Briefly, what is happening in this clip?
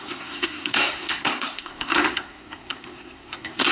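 Plastic screen bezel of a Toshiba Satellite C655D laptop being pried off with a pick: its clips unclip in a long series of irregular sharp clicks and snaps, some of them loud, with softer plastic scraping and handling noises between them.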